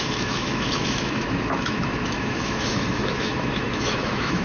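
Wet squishing and sucking as cooked sea snails are handled and eaten, with a few sharp clicks.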